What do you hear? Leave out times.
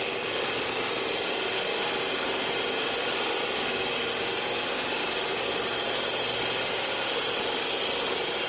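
Horizontal metal-cutting band saw running steadily through a metal bar on its original stock blade: an even machine noise with a steady whine in it, starting and stopping abruptly.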